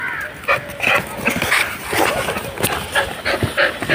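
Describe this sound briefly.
Two dogs panting and sniffing close up, in short irregular breaths.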